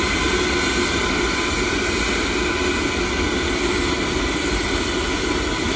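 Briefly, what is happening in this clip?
Boeing 747-400 Dreamlifter's four jet engines whining at taxi power: a steady mix of held tones over a rumble.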